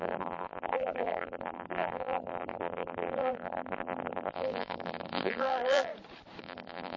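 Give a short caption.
Muffled men's voices talking and shouting.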